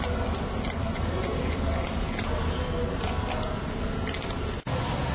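A cat eating from a bowl: scattered soft clicks and crunches over a steady low background hum.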